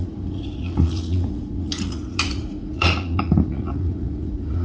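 Metal hand-held lime squeezer clicking and clinking against a small ceramic bowl as lime halves are pressed, a handful of sharp taps with the loudest about three seconds in.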